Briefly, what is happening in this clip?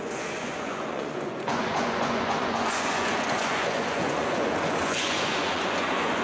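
Ice hockey in play: skates scraping on the ice, with sticks and puck clacking in short sharp strikes.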